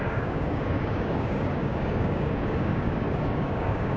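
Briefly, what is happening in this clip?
Steady jet noise from airliners' engines on the runway, with a faint high whine.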